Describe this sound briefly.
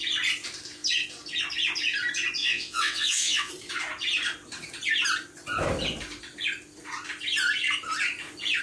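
Budgerigars chattering and warbling continuously in busy, high twittering calls, with several dull knocks scattered through.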